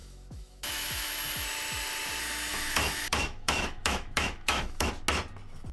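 Hammer tapping on thin pine plywood while a box is put together. There is a steady noise for a couple of seconds, then a quick run of light hammer taps at about four a second.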